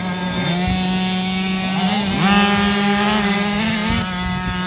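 50cc two-stroke motocross bikes racing: engines rev up in rising pitch sweeps about half a second in, around two seconds in and again about three and a half seconds in, over a steady engine tone from another bike.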